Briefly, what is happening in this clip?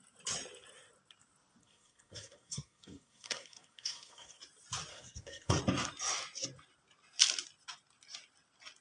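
Irregular scraping, crunching and clicking of a cat shifting about in a wire cage beside a litter tray of pellet litter.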